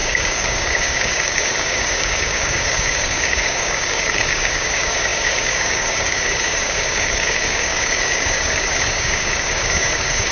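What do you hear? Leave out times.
Steady splashing of a pond's spray fountain.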